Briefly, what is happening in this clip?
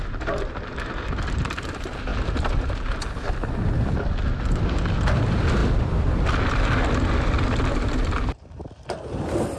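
Mountain bike rolling fast down a rough dirt trail: tyre noise and rattling of the bike, with wind buffeting the camera microphone.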